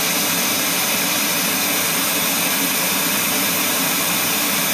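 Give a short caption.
Steady broadband test noise played through a loudspeaker: an even, unbroken hiss, strongest in the highest range.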